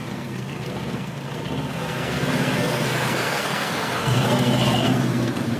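Off-road SUV engine revving as it pulls away across wet grass, wheels spinning and flinging mud. The revs build and are loudest about four seconds in, with a rush of spinning tyres.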